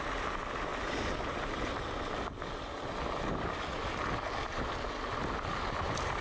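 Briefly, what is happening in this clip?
Electric scooter ride: wind rushing over the action camera's microphone and tyres rumbling over the ground, a steady noise without a break.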